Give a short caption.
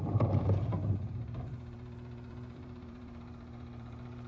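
Rear-loader garbage truck's diesel engine idling steadily.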